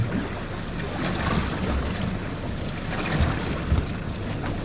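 Wind buffeting the microphone over water sloshing against a small fishing boat's hull, a steady rushing noise with a few faint knocks and bumps.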